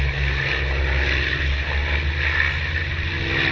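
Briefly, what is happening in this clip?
A steady drone of piston-engined propeller aircraft running on the airfield.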